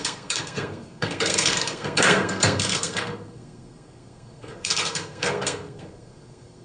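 Socket ratchet clicking in three short runs of rapid clicks as a nut is tightened on a bolt, with a wrench holding the other end. The middle run is the loudest.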